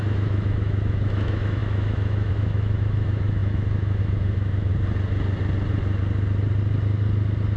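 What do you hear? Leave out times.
Honda Rebel 500's parallel-twin engine running steadily as the motorcycle is ridden slowly downhill.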